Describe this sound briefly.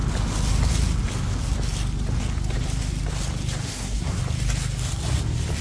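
Footsteps of a person walking a small dog on a concrete sidewalk, over a steady low rumble.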